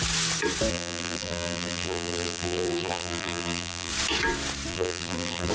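Diced onions sizzling in hot oil in a nonstick pan, stirred with a wooden spatula that scrapes and taps against the pan now and then.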